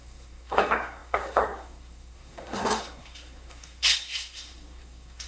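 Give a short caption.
Steel bar clamps clinking and clicking as they are slid, set and tightened around a laminated baltic birch plywood ring: an irregular scatter of sharp metal knocks and rattles in two flurries, with quiet pauses between.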